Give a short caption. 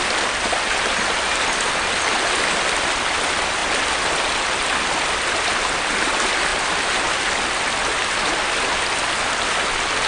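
Steady rushing of running river water.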